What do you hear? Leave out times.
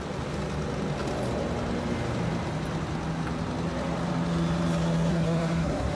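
Steady low mechanical hum of workshop machinery.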